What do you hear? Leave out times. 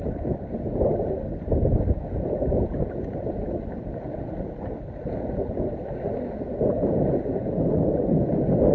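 Wind rumbling on the microphone together with water lapping and slapping against a boat's hull.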